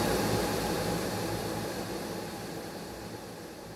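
Dense, hiss-like reverb wash trailing after a heavily echoed voice line, with a low rumble underneath, fading away steadily.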